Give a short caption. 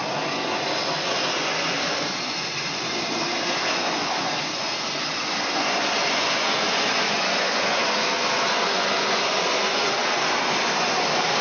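Model diesel trains running around a model railway layout.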